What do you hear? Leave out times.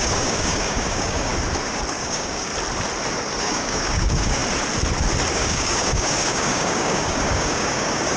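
Whitewater rushing and churning around a kayak as it runs a river rapid.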